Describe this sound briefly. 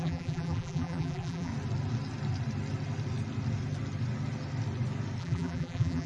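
Steady, loud low rumble.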